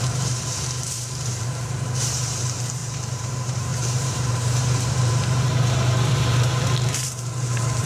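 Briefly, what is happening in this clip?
Lobster meat sizzling on a steel teppanyaki griddle, with a spatula and fork scraping and tapping the hot plate in scattered clicks, over a steady low hum.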